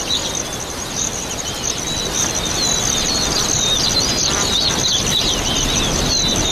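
Savanna ambience: a steady high insect drone with small birds chirping and twittering over it, the chirps more frequent in the second half.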